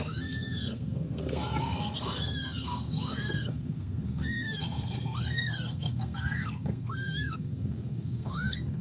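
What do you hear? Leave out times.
Mother cat purring steadily while her kittens nurse.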